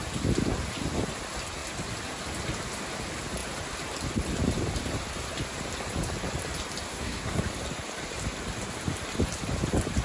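Rain falling steadily, with individual drops ticking close by and a few brief low rumbles.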